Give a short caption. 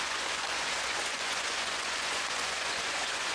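Steady rain falling on broad banana leaves, a continuous hiss with scattered sharp ticks of single drops.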